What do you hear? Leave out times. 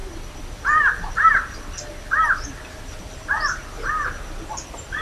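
Crows cawing in short separate calls, about six of them, spaced irregularly.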